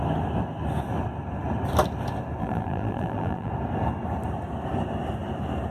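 Steady engine and road rumble of a long-distance coach heard from inside the cabin while cruising on the highway, with a single sharp knock about one and a half seconds in.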